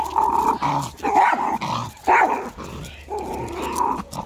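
Dogs barking at each other as a dog fight starts, in a run of irregular loud barks, the loudest about one and a half and two and a half seconds in.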